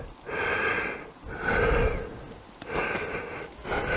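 A person breathing softly close to the microphone: three slow breaths, each about a second long.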